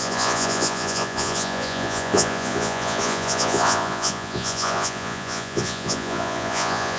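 Marker pen writing on a whiteboard in quick, short, faint strokes, with a light tap about two seconds in.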